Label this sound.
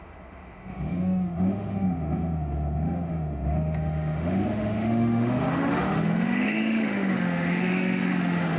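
pickup truck engine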